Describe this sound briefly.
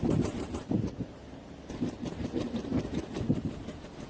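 Multi-head PVC badge dispensing machine running.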